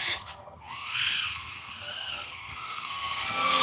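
BetaFPV Pavo 30 cinewhoop's motors and ducted propellers whining, the pitch rising and falling with throttle. The whine drops out briefly about half a second in as the throttle is cut, comes back, and builds to its loudest near the end.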